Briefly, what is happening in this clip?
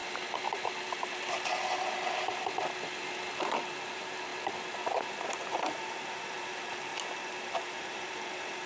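Mechanism of an opened 1984 Panasonic NV-810EG-type VHS video recorder running, with the head drum spinning. Scattered sharp clicks sound over a faint steady hum.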